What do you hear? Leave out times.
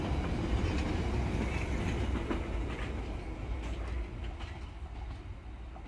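London Underground Piccadilly line 1973 Stock train running through the station without stopping, its wheels clattering over the rail joints.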